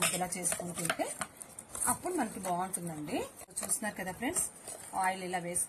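A hand squeezing and mixing a wet mixture in a steel bowl, with many small clicks and squelches, under a woman's voice.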